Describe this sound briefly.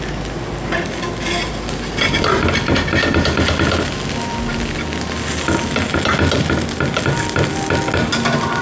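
Rice-flour roti frying on a heavy iron tawa, a steady sizzle, while a metal spatula scrapes and taps along its edges in runs of quick strokes.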